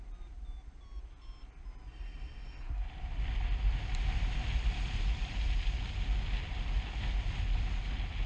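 Wind buffeting the microphone of a harness-mounted camera on a paraglider in flight: a steady low rumble and airy hiss that grows louder about three seconds in. In the first few seconds a faint series of short beeps steps up and down in pitch.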